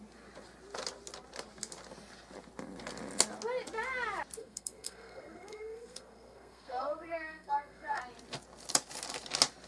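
Clear sticky tape being pulled, torn off and pressed onto wrapping paper: a scatter of sharp clicks and crackles, with paper rustling. A voice is heard briefly a few times in the middle.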